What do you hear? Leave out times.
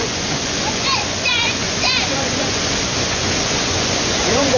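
Loud, steady rush of a waterfall pouring over rocks.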